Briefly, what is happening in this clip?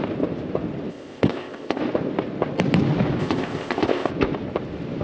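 Fireworks display: aerial shells bursting in quick succession.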